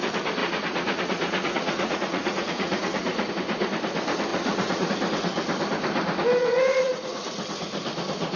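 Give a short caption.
Recorded steam locomotive sound: a steady running noise with the steam whistle.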